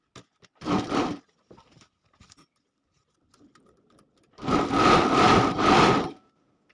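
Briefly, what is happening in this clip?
Industrial sewing machine stitching a zipper onto a jacket, run in stop-start bursts.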